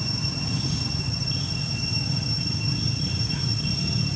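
Outdoor ambience: a steady high-pitched whine at two pitches over a low, rumbling noise.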